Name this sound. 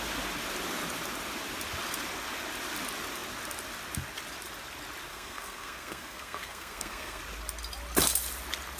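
rushing noise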